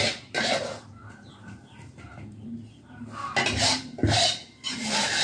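Hands working a fish on banana leaves, making irregular bursts of rustling and scraping with light clinks of a utensil: two short bursts early, then a longer run of them in the second half.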